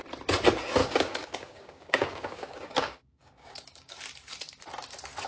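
Cardboard and plastic packaging of a Pokémon card collection box being opened and handled: crinkling and tearing with several sharp knocks, then, after a short pause about two and a half seconds in, quieter rustling as booster packs are handled.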